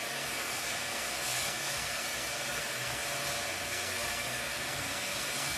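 Steady whirring hiss of a servo-hydraulic loading system running, with a few held tones over it and a pulsing low hum.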